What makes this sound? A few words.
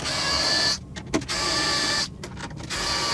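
electric screwdriver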